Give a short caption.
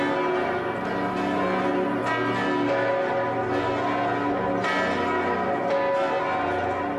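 The six swinging bells of Chartres Cathedral ringing together in full peal (the plenum), with strikes overlapping continuously at a steady level. It is a reconstruction of the full six-bell peal, since only four of the six currently swing.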